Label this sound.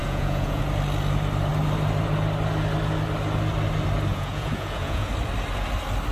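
heavy machinery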